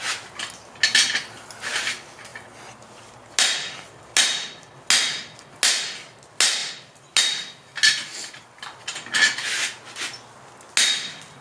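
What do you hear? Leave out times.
Hand hammer striking the top die of a blacksmith's guillotine tool, which squeezes a glowing bar of Atlantic 33 flutagon steel held in tongs.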